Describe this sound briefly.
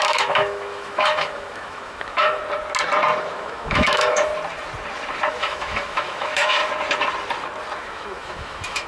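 Ratchet socket wrench clicking in repeated bursts of rapid ticks with short pauses between them, as bolts are turned through a drum mower's steel disc.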